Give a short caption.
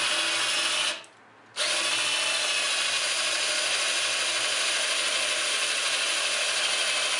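Electric drill running a twist bit into a bolt snapped off inside a transmission housing, drilling it out.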